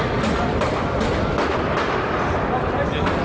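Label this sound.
impacts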